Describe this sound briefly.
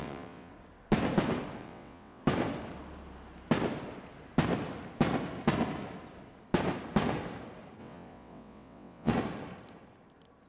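Aerial firework shells bursting overhead, about a dozen loud bangs at irregular intervals, each trailing off in a long echo.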